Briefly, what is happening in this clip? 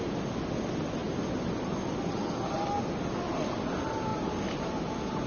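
Steady high-pitched drone of insects.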